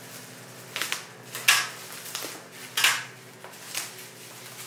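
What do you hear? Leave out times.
Plastic bubble wrap rustling and crinkling as it is handled and pulled off a boxed camera.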